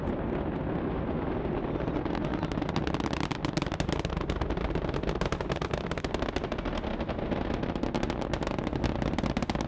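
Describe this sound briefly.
Space Shuttle Discovery's launch roar reaching spectators miles away: a loud, continuous low rumble with dense crackling.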